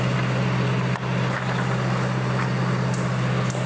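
A loud, steady low hum, with a few light clicks and rustles from paper sheets being handled against a chalkboard, about a second in and again near the end.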